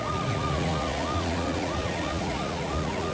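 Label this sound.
siren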